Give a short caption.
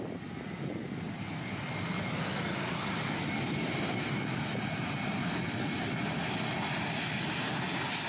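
Airbus A321 jet airliner on its takeoff roll and climb-out.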